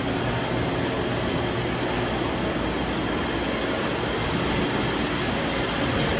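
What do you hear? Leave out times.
Pineapple packing-line machinery running: conveyors and their drives make a steady, even mechanical noise with a few faint steady tones in it.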